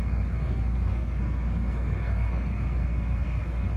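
Incheon Airport Maglev train running along its elevated guideway, heard inside the cabin as a steady low rumble and hum.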